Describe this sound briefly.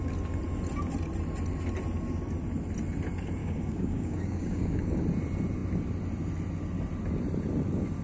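Crawler excavator's diesel engine running steadily as the machine is unloaded from a lowboy trailer.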